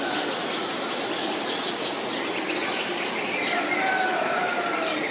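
Several birds calling at once: many short, high chirps repeated over a steady background hiss, with a few longer, lower calls falling slightly in pitch in the middle.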